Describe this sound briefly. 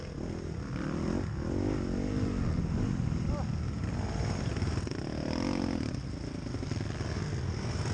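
Motocross bike engine racing on a dirt track, revving hard and dropping back over and over as it accelerates and shifts.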